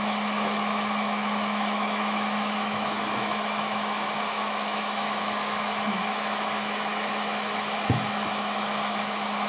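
Electric heat gun (fen) running steadily, a constant rush of blown air with a low, even hum, heating izolon foam to soften it for shaping. A single soft knock near the end.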